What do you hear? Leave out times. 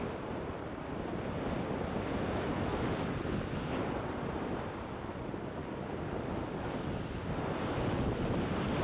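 Wind rushing over the microphone of a camera on a paraglider in flight.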